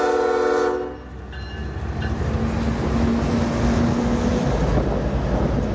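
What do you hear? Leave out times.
Iowa Interstate GE ES44AC diesel locomotives sounding a multi-note air horn in the grade-crossing pattern: long, long, short, long, with a bell ringing between the first blasts. After the last blast the locomotives' diesel engines pass and the train's covered hopper cars rumble by on the rails.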